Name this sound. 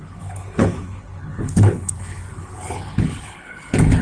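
tram door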